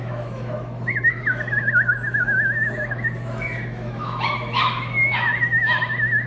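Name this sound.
puppy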